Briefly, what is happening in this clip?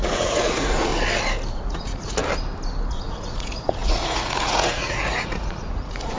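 Kitchen knife slicing through raw wild boar meat on a wooden cutting board.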